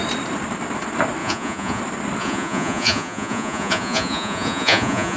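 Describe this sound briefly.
Screwdriver tightening a screw that holds a motherboard in a steel computer case: irregular small metal clicks and taps.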